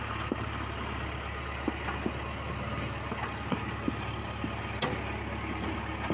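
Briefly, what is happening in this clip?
Backhoe loader's diesel engine running steadily at low revs while towing a wheeled concrete mixer hooked to its arm.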